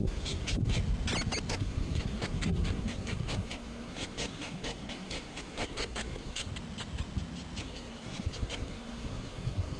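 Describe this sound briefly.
A shrew squeaking.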